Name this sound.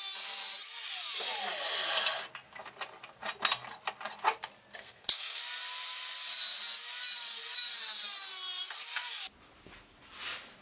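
angle grinder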